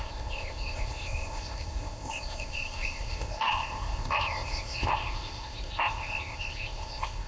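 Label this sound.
waterfowl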